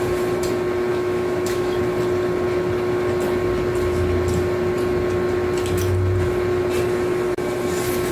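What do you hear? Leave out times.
A steady electrical or motor hum from an unseen appliance.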